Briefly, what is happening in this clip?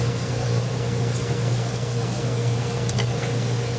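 Steady low hum of commercial kitchen equipment under an even hiss of frying oil, with a few sharp clinks of dishes and utensils.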